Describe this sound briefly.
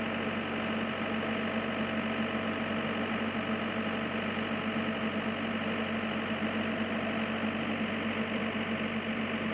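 Komatsu WB140-2N backhoe loader's diesel engine running steadily while the backhoe boom and stick are worked hydraulically.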